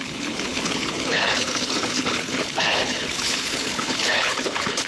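Mountain bike rolling along a leaf-covered dirt forest trail: steady tyre and trail noise with dry leaves crunching, and a few louder rattles over bumps, about one every second and a half.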